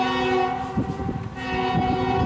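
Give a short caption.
CSX diesel locomotive's air horn sounding a chord in two long blasts.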